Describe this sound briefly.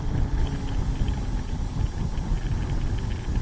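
Motorcycle riding at road speed: its engine running steadily, mixed with a heavy, rumbling rush of wind on the microphone.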